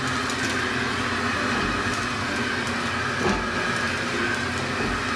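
Steady hiss with a low hum underneath from a frying pan on a gas stove, as spring rolls are laid into the oiled pan to fry.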